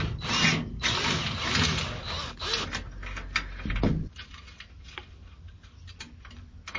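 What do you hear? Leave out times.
Cordless drill-driver loosening the bolt of a solar panel's aluminium end clamp, so that a grounding washer can go under the panel frame.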